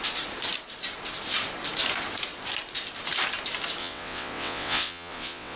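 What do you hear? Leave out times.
Crumpled brown paper bags crinkling and rustling in irregular bursts as a cat moves around on them inside a cardboard box.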